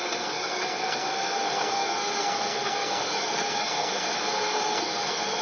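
Countertop blender running at full speed, really loud, churning pineapple chunks into a thick frozen whip. A faint whine from the motor climbs slightly in pitch about a second in.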